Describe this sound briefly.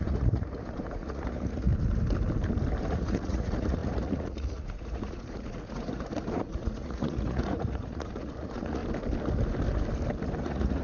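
Wind rushing over an action camera's microphone as a mountain bike rolls along a rough dirt trail, tyres running over the ground with many small clicks and knocks from the bike. The noise stays steady and loud throughout.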